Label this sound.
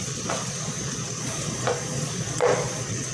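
frying pan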